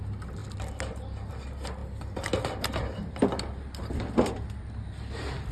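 Thin sheet-metal roofing panel being handled, giving a few sharp clicks and knocks, the loudest two about three and a half and four and a half seconds in, over a steady low rumble.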